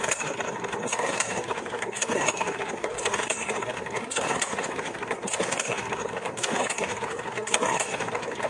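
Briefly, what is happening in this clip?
Predator 6.5 hp single-cylinder engine turned over again and again on its recoil pull-starter with the spark plug out, a steady, rapid mechanical rattle. The cranking is pumping water out of the hydrolocked cylinder through the plug hole.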